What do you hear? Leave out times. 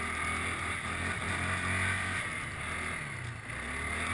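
Kawasaki Bayou 300 ATV's single-cylinder four-stroke engine running under throttle as the ATV is ridden.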